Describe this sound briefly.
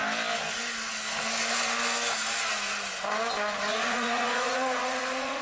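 Rally car engine revving hard as the car approaches and passes close by, its pitch climbing.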